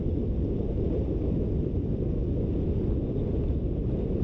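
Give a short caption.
Wind buffeting the action camera's microphone on a fast downhill ride. It is a steady, deep rumble with no break.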